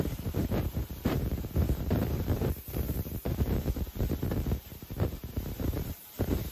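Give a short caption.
Fiber laser cutter cutting thin sheet metal: a steady hiss from the cutting head, broken by many quick, irregular surges as it traces small shapes one after another.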